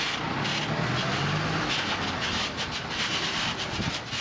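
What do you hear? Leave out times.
Rotopress garbage truck's packing mechanism churning bagged rubbish in the rear hopper: a grinding, crackling noise.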